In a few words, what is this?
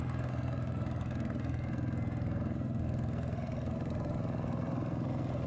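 tractor engine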